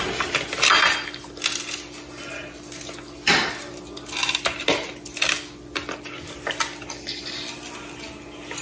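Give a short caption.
Spice shaker bottle being shaken over a raw chicken, with light rattles and clatter of the bird and baking pan being handled.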